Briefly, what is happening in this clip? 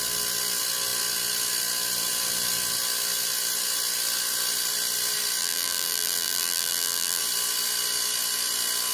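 Bako BK-3550 ultrasonic cleaner running with metal regulator parts in its water bath: a steady hum of many tones with a strong high hiss over it.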